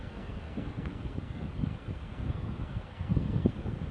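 Low, steady background rumble with a few faint knocks, slightly louder a little after three seconds in.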